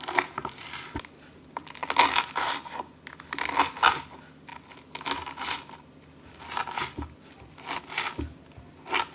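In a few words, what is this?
knife cutting food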